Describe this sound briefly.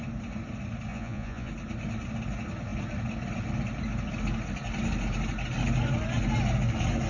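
1966 Ford Mustang Fastback's engine running steadily.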